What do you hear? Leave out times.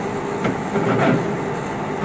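Steady running noise from a 16K20 lathe's drive, broken by clicks and clunks as its speed and feed gear-change levers are shifted.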